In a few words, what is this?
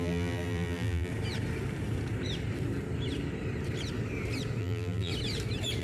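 birds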